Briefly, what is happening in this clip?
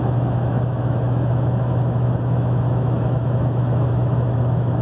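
Steady engine drone and road noise from inside a vehicle cruising at highway speed, with a low, even hum beneath the tyre rush.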